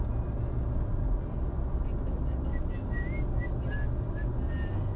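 Car driving at highway speed, a steady low rumble of engine and tyre noise heard inside the cabin, with a few faint short high chirps in the middle.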